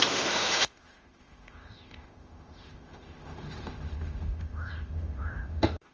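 Hot oil sizzling loudly in a wok, cut off abruptly about half a second in. Then quiet outdoor ambience with a few faint bird chirps, a low rumble and a sharp click near the end.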